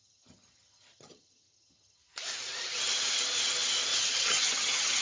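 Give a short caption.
Power tool spinning a wire brush against the steel mower deck, scouring off rust and grime. It runs in three long stretches with brief pauses between them, with a steady high whine and a couple of sharp knocks in the last stretch.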